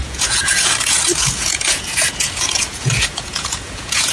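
Origami paper units rustling and crinkling in the hands as a folded unit is slid and tucked between others, with many small irregular crackles and scrapes of paper on paper.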